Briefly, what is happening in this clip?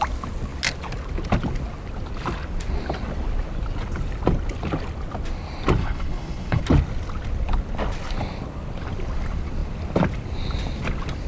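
Small waves lapping and slapping against a boat hull, with low wind rumble and scattered light knocks.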